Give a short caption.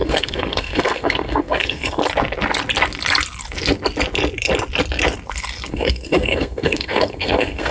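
Close-miked wet, sticky chewing and lip smacking of a spicy fire noodle wrap, a dense run of small squelches and clicks.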